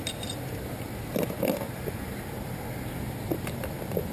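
Light clicks and taps of fishing tackle being handled in a plastic tackle box: two close together about one and a half seconds in, two smaller ones near the end, over faint steady low background noise.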